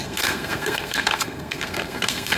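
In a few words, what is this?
paper packaging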